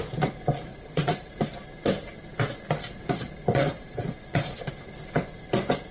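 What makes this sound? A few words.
plastic tub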